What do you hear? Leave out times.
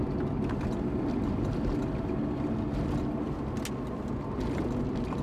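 Cabin noise inside a ZAZ Slavuta on the move: the engine running, tyres on asphalt, and frequent clicks and knocks from rattling body and trim panels, with almost no sound insulation.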